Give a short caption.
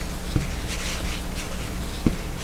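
An 8 mm crochet hook working thick yarn through single crochet stitches: soft rubbing and scratching of yarn drawn through the loops, with a few faint ticks.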